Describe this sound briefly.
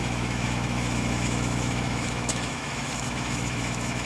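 Microwave oven running, a steady electrical hum under a constant hiss.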